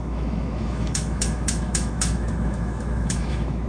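Gas stove's spark igniter clicking as the burner knob is turned to light it: a run of sharp ticks, about four a second, starting about a second in, then one more tick a second later.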